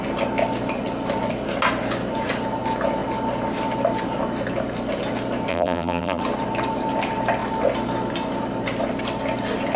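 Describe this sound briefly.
XL American Bully eating raw meat from a stainless steel bowl: faint wet licking and chewing with scattered clicks against the metal bowl, over a steady low hum.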